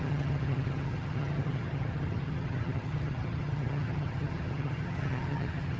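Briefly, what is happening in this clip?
Steady outdoor background noise with a strong low rumble, indistinct distant voices and a few brief animal calls.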